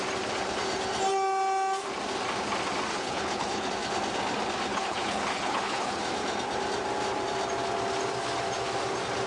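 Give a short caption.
Diesel locomotive running under way, heard from on board.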